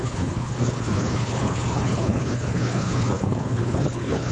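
Outrigger fishing boat's engine running steadily as the boat moves through the sea, a constant low drone with wind and water hiss over it.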